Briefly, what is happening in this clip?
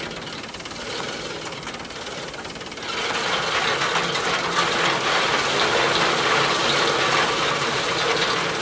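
Tractor-driven groundnut separator machine running while bunches of groundnut plants are fed in by hand, with the 40 hp tractor's engine running at low speed.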